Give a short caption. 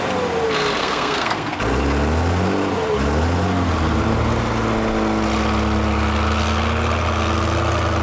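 Diesel engine of an off-road trial truck running at steady revs.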